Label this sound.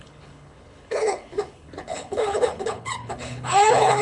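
baby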